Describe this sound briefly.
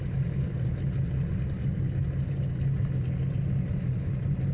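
Motorboat's engine running steadily while the boat is underway, heard from on board: a constant low drone that holds the same pitch and level throughout.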